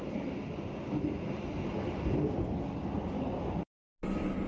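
Steady rumble and rattle of a moving passenger train, heard from inside the carriage by the connecting doors. The sound cuts out for a moment near the end, then the running noise resumes.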